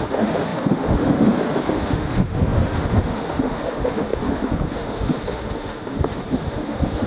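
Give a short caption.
Continuous rushing wind noise buffeting the microphone on a moving dog sled, with no clear single event standing out.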